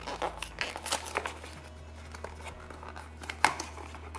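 Paper seal being peeled and torn off a small cardboard blind box and its flaps pulled open: irregular crinkling and tearing. There is one sharp snap about three and a half seconds in.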